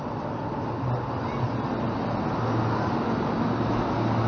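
Electric tram pulling into the stop and sliding past close by: a steady low motor hum over rolling noise that grows louder toward the end.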